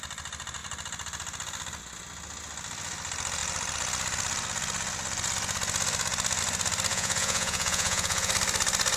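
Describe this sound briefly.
Small tractor's engine running steadily while it plows snow. It fades as the tractor drives away.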